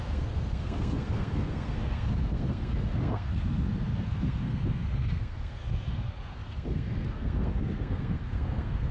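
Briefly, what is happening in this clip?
Wind buffeting a moving camera's microphone.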